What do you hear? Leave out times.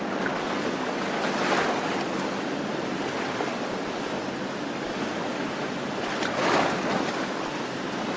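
Fast, choppy canal water rushing and splashing, with wind on the microphone; the rush swells briefly now and then.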